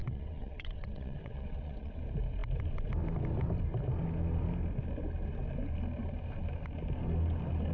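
Steady low underwater rumble, a deep drone with a few faint ticks.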